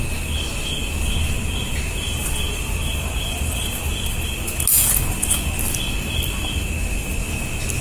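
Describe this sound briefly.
A cricket chirping steadily in a rapid pulsing rhythm.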